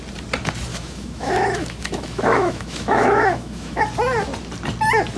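Nearly five-week-old miniature pinscher puppies vocalizing during play. About one and a half seconds in come three rough, drawn-out growly calls, followed by a few short, high yips near the end.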